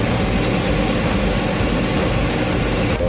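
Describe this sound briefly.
Burger patties and onions sizzling in a frying pan, with a steady low hum underneath.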